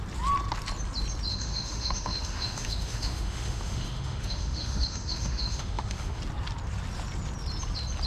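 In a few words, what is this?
songbird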